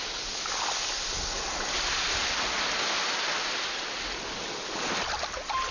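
Churning, splashing water, a steady rushing noise that grows louder about two seconds in. A few short notes, each a step higher than the last, come in just before the end.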